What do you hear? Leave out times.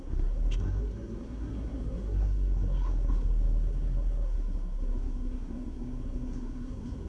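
Car engine and road noise heard from inside the cabin as the car pulls away from the kerb on a hill and drives along a residential street.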